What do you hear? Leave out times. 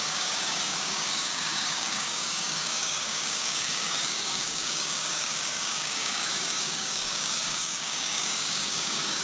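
Gas torch flame burning with a steady rushing hiss as it preheats a cast iron casting for a braze repair.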